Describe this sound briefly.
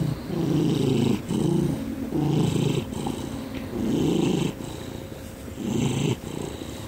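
Orange tabby cat purring steadily.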